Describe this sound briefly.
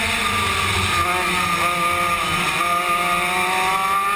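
Yamaha KT100 two-stroke kart engine heard onboard under racing load, its pitch climbing in long sweeps as it accelerates and dropping off sharply several times as the driver lifts for the corners.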